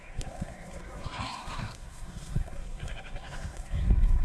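Sheep in a flock bleating: three separate calls, the second with a strong quaver. A low rumble comes near the end.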